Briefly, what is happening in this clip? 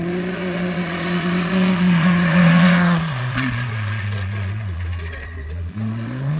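Side-by-side off-road buggy's engine being driven hard over loose dirt.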